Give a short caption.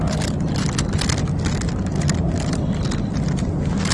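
Black-and-white domestic cat purring loudly and steadily while being stroked and massaged.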